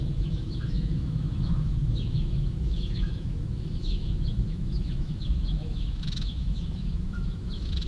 eschweiler, duerfstroos, traffic
On the main street. Two motorbikes and a car passing by on a summer sunday afternoon.
Eschweiler, Duerrefstrooss, Verkehr
Auf der Hauptstraße. Zwei Motorräder und ein Auto fahren vorbei an einem Sonntagnachmittag im Sommer.
Eschweiler, Duerrefstrooss, trafic
Sur la rue principale. Deux motos et une voiture qui passent, un dimanche après-midi en été.
Project - Klangraum Our - topographic field recordings, sound objects and social ambiences
Eschweiler, Luxembourg